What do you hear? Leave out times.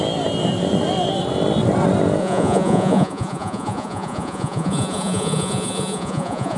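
A crowd of motorcycle riders shouting and cheering over the steady rumble of many motorcycle engines.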